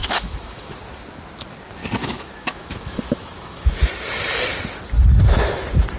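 Scattered small clicks and rustling of a heavy lawn-mower rear axle with both tyres being carried on gravel, then a dull low thud a little after five seconds in as it is set down.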